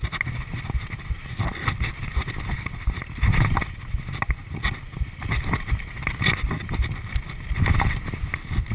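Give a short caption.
Mountain bike riding fast down a dirt singletrack: irregular clatter of the bike's chain and frame rattling over bumps, over tyre noise on dirt and a low wind rumble on the camera microphone.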